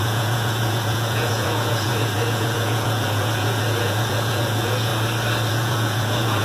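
Steady low hum under an even hiss of background noise, unchanging throughout.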